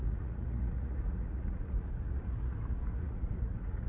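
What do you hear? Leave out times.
A car driving along with a steady low rumble of engine and road noise and no clear change in pitch.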